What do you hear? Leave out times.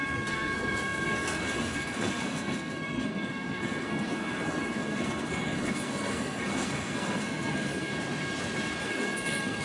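A freight train of covered hopper cars rolling past close by: a steady low rumble of wheels on rail with scattered clicks and clatter. Over it runs a steady high-pitched whine.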